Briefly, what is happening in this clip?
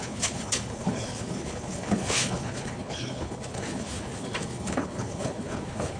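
Scattered clicks and knocks of hand tools and plastic trim as a Chevy Suburban's front bumper and grille are unbolted and worked loose, with birds chirping in the background.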